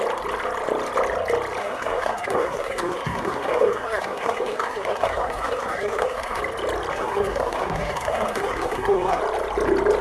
Differdange, Luxembourg - The singing pipe
The same pipe as above, but 5 meters more far and playing a little bit with water. I'm in love with this pipe !
15 February 2015, 21:25